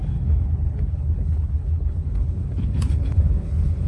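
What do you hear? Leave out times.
Steady low rumble of a car on the move, heard from inside the cabin.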